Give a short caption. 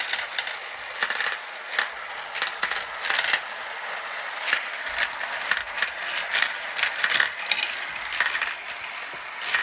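Many glass marbles rolling and clattering through a clear plastic marble run: a dense, continuous patter of clicks as they swirl around the funnel bowls, knock against each other and drop through the tubes.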